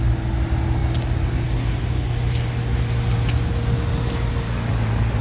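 Steady low hum of a motor vehicle's engine running, with a few faint high ticks.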